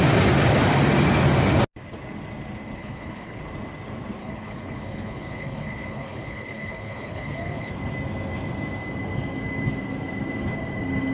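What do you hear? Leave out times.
Rhaetian Railway metre-gauge train rolling past close by on street track.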